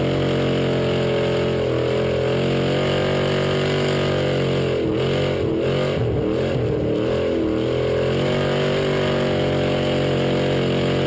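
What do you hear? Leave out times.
Thundercar dirt-track stock car engine heard from inside the cockpit, running hard at racing speed. Its pitch dips and climbs again several times as the driver comes off the throttle for the turns and gets back on it.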